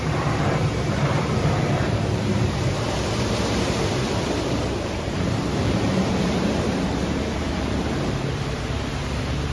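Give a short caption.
Istobal M'Start rollover car wash running its Infinite mousse foam and brush wash: a steady rush of water and foam pouring over the spinning brushes as they scrub the car, over a steady low hum of the gantry's motors.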